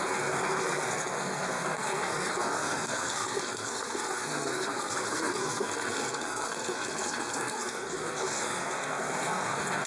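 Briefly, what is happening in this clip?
Water running and splashing steadily over the top of an enclosure and down a drain hole.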